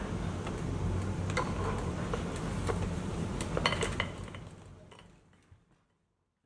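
Light metallic clinks, ticks and clicks from small objects on an interactive collage board being handled, over a steady low hum. The sound fades out a little past the middle.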